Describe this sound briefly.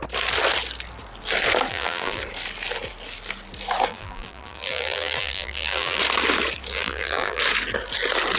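Packaging being handled and unwrapped, crinkling and rustling in irregular bursts.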